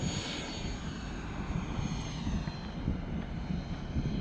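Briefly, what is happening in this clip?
Freewing A-4 Skyhawk's 80 mm electric ducted fan spooling up to full throttle for the takeoff roll.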